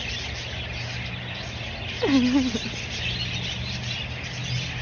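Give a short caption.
Many budgerigars chattering and chirping together in an aviary, a steady, busy high twitter.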